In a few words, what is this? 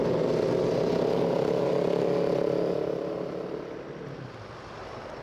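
motorcycle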